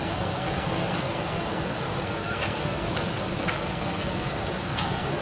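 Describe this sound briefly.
Kobelco SK200 hydraulic excavator running steadily as it digs and swings a load of earth over a dump truck, with a few sharp clanks.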